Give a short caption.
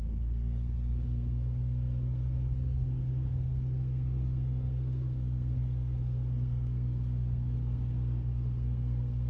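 Steady engine and road noise inside a Subaru's cabin, driving on wet pavement.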